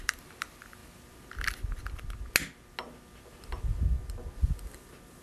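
A long-nosed butane utility lighter clicking several times as it is triggered to light votive candles, the sharpest click about two and a half seconds in. Low rustling thuds of a sweater brushing a clip-on microphone come and go.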